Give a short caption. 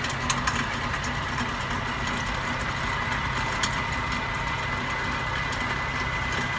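Light rain pattering and dripping: many small irregular drop ticks over a faint steady hiss.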